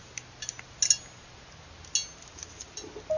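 A few faint, short clicks and ticks of a ratcheting crimper and a metal ring terminal being handled as the wires are fitted into the crimper's jaws.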